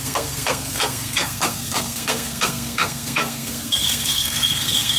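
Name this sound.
takoyaki pan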